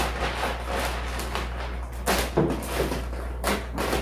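Clear plastic film wrap crinkling and rustling as it is pulled and cut off a flat-screen TV, with several louder crackles.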